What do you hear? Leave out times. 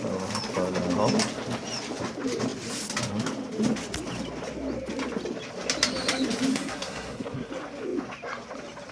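Domestic pigeons cooing.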